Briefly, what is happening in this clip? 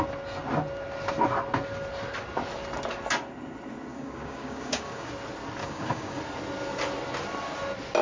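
Metal cookware knocking and clinking on a gas stove as a stainless steel steamer pot is set down and handled.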